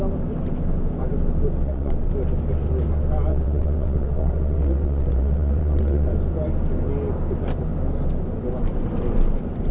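Steady low drone of a car's engine and road noise heard inside the cabin while driving at about 30 mph, with faint, indistinct talk underneath. A single click about seven and a half seconds in, and the drone eases off just before the end.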